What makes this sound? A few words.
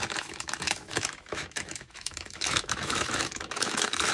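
plastic bag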